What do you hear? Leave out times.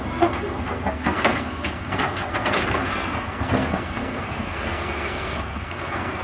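Hydraulic excavator's diesel engine running steadily while its steel bucket digs and scrapes into broken rock.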